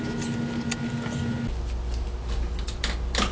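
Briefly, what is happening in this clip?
Hand tools clicking and clinking against metal bolts and brackets as a ratchet and wrench work bolts loose on a radiator's plastic guard. The clicks are irregular.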